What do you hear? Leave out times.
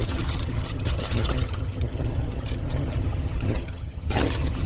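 Mountain bike riding over a rough dirt trail: a steady low rumble of wind and tyres on the camera microphone.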